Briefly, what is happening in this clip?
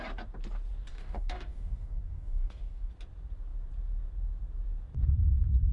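Rubbing, scraping and small knocks of a cable being worked through a hole in a truck camper's wall and ductwork.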